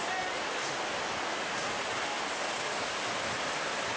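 Ocean surf breaking on a sandy beach: a steady, even rushing hiss of waves.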